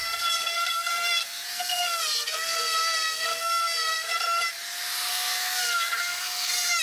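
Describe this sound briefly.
Hand-held electric die grinders with carving burrs cleaning up the edges of carved sign letters: a high steady whine that dips in pitch again and again as the burr bites into the wood and picks back up when it is eased off.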